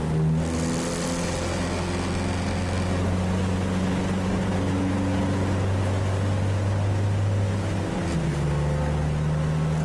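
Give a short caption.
Dodge Neon race car's four-cylinder engine running under load, heard from inside the cabin, its note dropping and rising a few times as the car slows and speeds up. There is a steady hiss of rain and tyre spray underneath.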